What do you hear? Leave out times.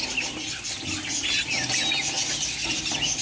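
Many caged birds chirping and calling, with short high chirps overlapping throughout and a few lower, drawn-out calls that slide in pitch.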